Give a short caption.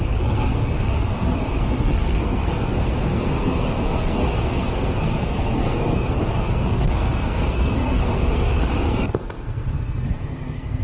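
Yamaha MT-07 parallel-twin engine running under way, with loud wind noise on a chest-mounted microphone.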